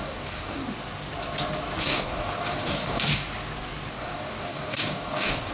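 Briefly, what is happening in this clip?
Meccano ratchets clicking as a hand lever advances the machine's word-label caterpillar tracks one link at a time.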